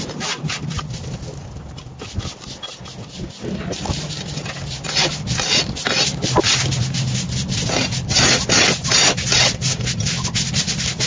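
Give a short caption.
Quick, repeated scraping strokes of a tool rubbing over a rough surface, in runs with short pauses now and then.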